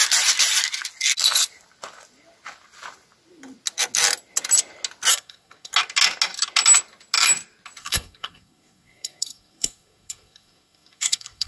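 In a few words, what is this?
spray can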